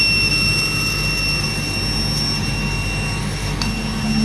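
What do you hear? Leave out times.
Laser cutting machine at work.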